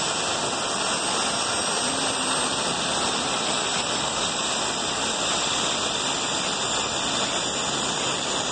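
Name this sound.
turbine engine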